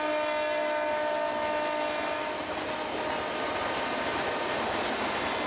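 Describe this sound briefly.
WAP-7 electric locomotive sounding its horn.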